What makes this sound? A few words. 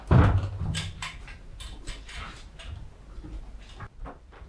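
door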